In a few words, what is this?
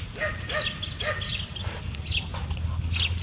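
bird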